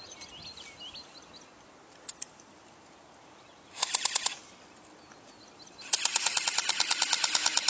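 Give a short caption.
Airsoft electric guns firing on full auto.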